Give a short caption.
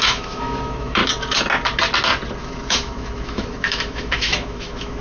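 Kitchen clatter of a measuring spoon and spice jar.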